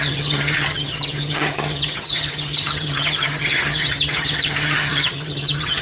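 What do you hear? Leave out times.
A crowd of newly hatched chicks peeping continuously, many short high chirps overlapping, over a steady low hum. A few sharp knocks are scattered through it.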